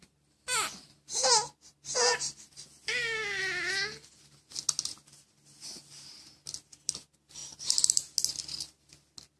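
Babies babbling and squealing in short, high, falling cries, with one long wavering wail about two and a half to four seconds in, followed by breathy squeals and small clicks.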